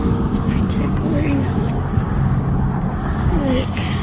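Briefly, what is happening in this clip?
Road traffic.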